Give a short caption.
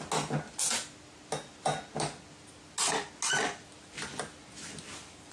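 A crow pecking at an apple: irregular sharp taps and clicks of its beak and claws against the apple, a metal shelf top and a stainless steel bowl.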